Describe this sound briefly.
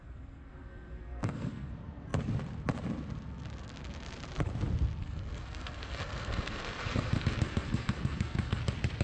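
Aerial fireworks going off: sharp bangs of bursting shells at irregular intervals over a low rumble.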